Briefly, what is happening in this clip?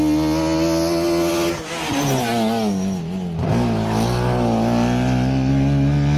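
Rally car engine at full throttle on a special stage, the pitch climbing and dropping back sharply at each gear change.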